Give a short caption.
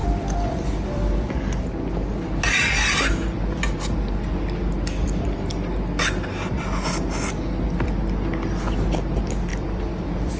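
Small metal spoon scraping and clinking against a stainless steel divided food tray as a child scoops food.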